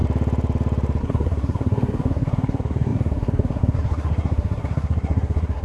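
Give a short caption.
Motorcycle engine running steadily under way on a dirt track, with a rapid, even beat of firing pulses.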